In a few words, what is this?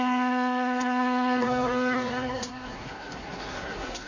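train horn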